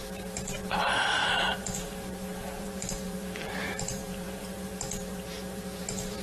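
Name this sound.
mouse click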